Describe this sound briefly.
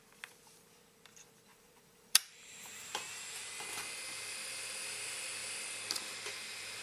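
Keyboard keys clicking.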